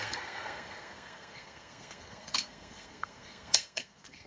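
A few sharp little clicks of small metal parts being handled: a nut and bolt being fitted to fix a power transistor to its heatsink on a TV circuit board. One click comes about two and a half seconds in, and two more come close together near the end.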